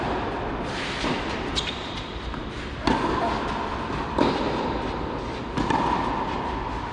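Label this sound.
tennis ball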